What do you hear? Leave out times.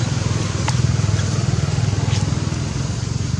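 A steady low engine rumble of a motor vehicle running nearby.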